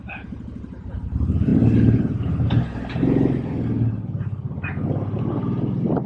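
Motorcycle engine idling, then pulling away from about one and a half seconds in. It revs up in two rising swells, then runs steadily under way.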